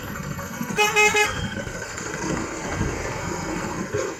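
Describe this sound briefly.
Road traffic crossing the railway.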